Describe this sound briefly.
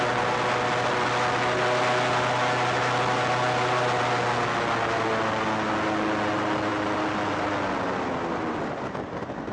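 Airboat's engine and propeller.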